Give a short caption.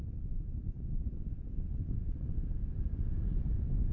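Wind rushing over a pole-mounted action camera's microphone during a tandem paraglider flight: a steady, loud low rumble.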